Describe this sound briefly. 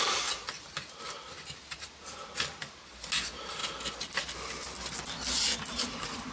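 Small clicks, taps and handling noises as a wheel axle is worked through a model locomotive chassis by hand.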